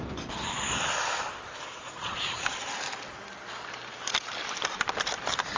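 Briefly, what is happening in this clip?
Ice hockey skates scraping and carving across the ice under a steady rush of noise.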